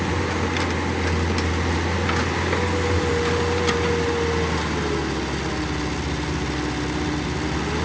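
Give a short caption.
Older Caterpillar tracked excavator's diesel engine running steadily as it digs and loads dirt.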